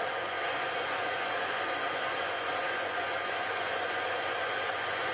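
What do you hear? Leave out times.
Metal lathe running steadily: the motor and headstock gears give a constant whine of several tones over a mechanical hum.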